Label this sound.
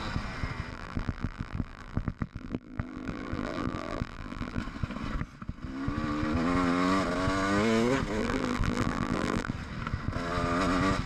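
motorcycle engine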